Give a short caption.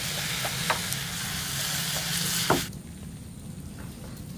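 Water spinach stir-frying in a pan over a wood fire: a steady sizzle.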